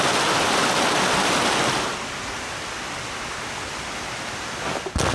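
Steady rushing hiss of a stream running over rocks, which drops to a quieter background hiss about one and a half seconds in. Near the end come a few heavy thumps.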